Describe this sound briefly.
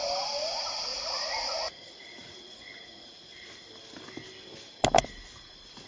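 Rainforest ambience.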